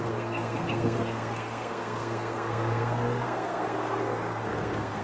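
Distant single-engine aerobatic plane droning steadily overhead, its engine and propeller note swelling a little about halfway. A few short high chirps sound in the first two seconds.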